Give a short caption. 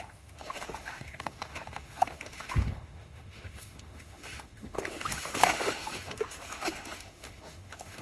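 Water from a garden hose running into a plastic tub.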